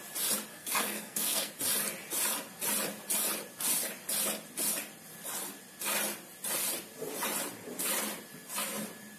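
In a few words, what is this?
milk squirting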